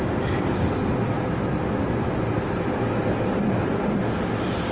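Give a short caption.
Passenger train running, a steady rumble heard from inside the carriage.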